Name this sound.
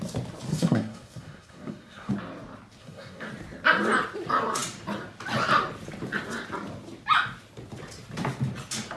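puppy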